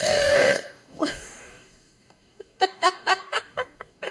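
A baby's single loud burp, followed a couple of seconds later by laughing in short, quick bursts that fall in pitch, about four a second.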